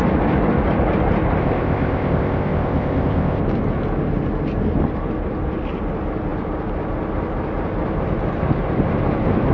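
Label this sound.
diesel locomotive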